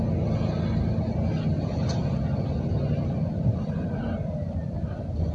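A 1999 Chevrolet Astro van's engine running steadily as it rolls slowly, heard from inside the cab as a low hum with road noise.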